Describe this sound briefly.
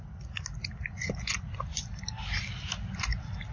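A macaque biting and chewing soft yellow fruit close to the microphone: an irregular run of short, sharp wet clicks and smacks.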